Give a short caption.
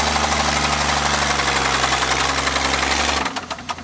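AMC Eagle's engine revving up and down under load on a rutted dirt trail, with an engine knock.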